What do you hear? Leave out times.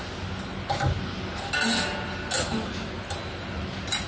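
Small metallic clicks and taps of a hex key working the saddle height screws of a guitar's tremolo bridge, about six irregular ticks.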